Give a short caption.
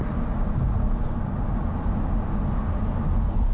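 Steady low road and engine rumble inside a moving car.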